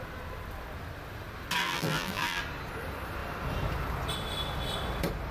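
Metal utensil scraping and clinking on an iron dosa griddle: a loud rasping scrape about two seconds in and a single sharp clink near the end, over a steady hum of street traffic.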